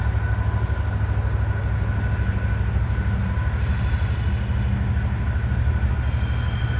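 Distant Boeing 767-300ER airliner climbing out overhead: a steady low jet rumble.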